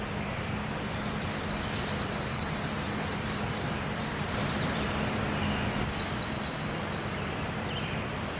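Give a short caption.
Songbirds singing in short repeated phrases several times over the steady rush of stream water.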